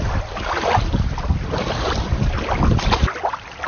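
Wind buffeting the microphone at the water's edge, an uneven low rumble over the wash of shallow water. It cuts off abruptly a little over three seconds in, giving way to a quieter ambience.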